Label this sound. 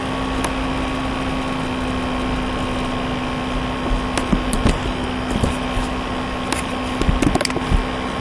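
machine hum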